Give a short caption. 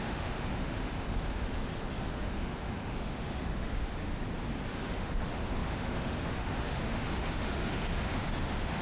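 Heavy storm surf breaking and washing over shoreline rocks at an extraordinarily high tide, a steady wash of noise with no single crash standing out. Blizzard wind is mixed in, rumbling on the microphone.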